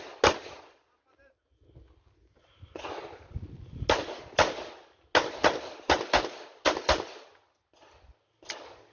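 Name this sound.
pistol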